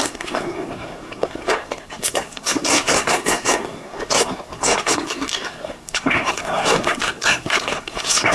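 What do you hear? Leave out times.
Close-miked mukbang eating sounds.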